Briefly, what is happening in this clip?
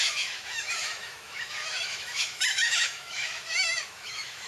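Cockatoo calls: harsh screeching squawks repeated irregularly, some short and some drawn out, with several louder calls standing out.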